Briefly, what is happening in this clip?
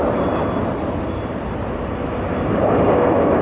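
Jet engine noise of a Boeing 777-300ER coming in to land.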